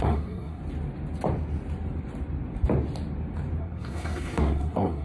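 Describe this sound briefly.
Stiletto-heeled boots stepping on a tiled floor and crushing apple pieces underfoot: a series of irregular sharp knocks and crunches.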